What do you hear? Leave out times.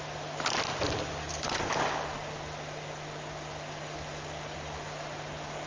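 Footsteps and knocks close to a camera resting on a gym floor.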